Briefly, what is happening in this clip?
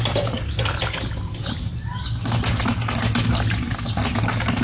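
Hands splashing and squelching in shallow muddy water while groping for stranded fish.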